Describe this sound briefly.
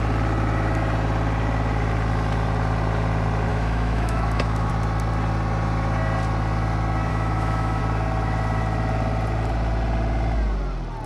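Diesel engine of a John Deere compact tractor running steadily at high revs while its loader grapple works a log.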